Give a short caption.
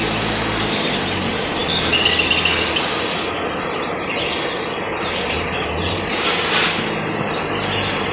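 Outdoor ambience.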